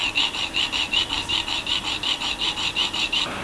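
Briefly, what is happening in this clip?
Small hacksaw cutting through a thin aluminium strip.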